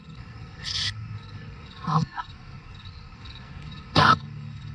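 Crickets chirping in a steady, evenly repeating pulse, broken by about four short, choppy bursts from a spirit-box app sweeping through radio noise, the loudest about four seconds in.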